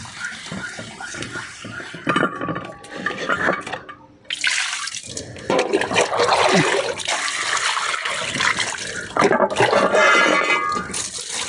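Water splashing as a rusty iron tawa is washed by hand with detergent: wet scrubbing first, then water scooped from a bucket with a mug and poured over the tawa to rinse it, the splashing louder from about four seconds in.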